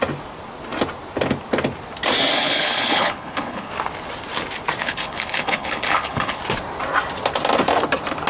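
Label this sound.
cordless drill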